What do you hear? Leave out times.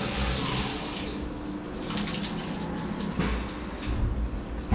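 Syil X7 CNC vertical mill with flood coolant splashing over the work.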